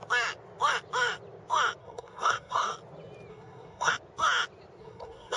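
A person quacking to call ducks: about nine short, harsh quack-like calls, several in pairs, loud and close.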